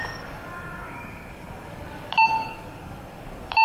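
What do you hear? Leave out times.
Retevis RT33 walkie-talkie key-tone beeps as its buttons are pressed.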